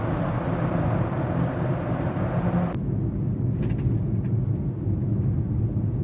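Road and engine noise inside a moving car's cabin: a steady low rumble with hiss. About three seconds in, the sound changes abruptly, losing most of its hiss and leaving the low rumble.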